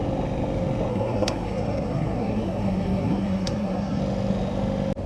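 A motorboat engine's steady hum, holding one pitch, with two light clicks partway through. It breaks off abruptly near the end.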